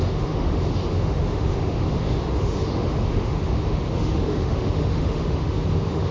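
Steady low outdoor rumble at the waterside, with one short whistle falling in pitch about two seconds in.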